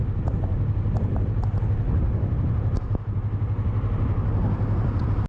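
Strong wind buffeting the microphone: a loud, unsteady low rumble with a few scattered clicks. It cuts off suddenly near the end.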